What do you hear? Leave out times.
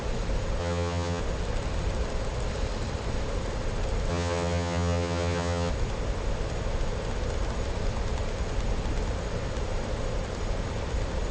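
Steady low background hum of room noise, with a few faint clicks from a laptop's trackpad and keys.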